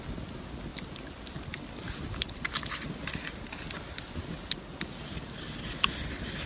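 Wind rumbling on the microphone, with scattered sharp crackles and ticks from the campfire.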